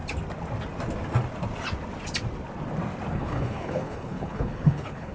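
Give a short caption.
Steady low rumble of a boat's motor turning slowly at sea, with wind on the microphone and a few light knocks and clicks.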